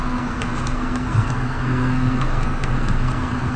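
Steady low hum with light, sharp clicks scattered about once a second, typical of a mouse or pen being clicked as red annotation strokes are drawn on a computer.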